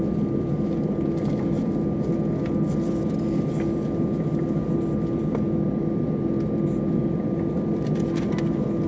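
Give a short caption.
Airbus A320 cabin noise by the wing: the jet engines idling while the aircraft taxis, heard as a loud, steady hum with a few constant tones.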